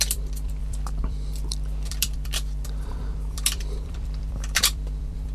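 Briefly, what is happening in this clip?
Hands handling and coiling stiff wires on a radio-control car chassis: scattered light clicks and ticks, over a steady low hum.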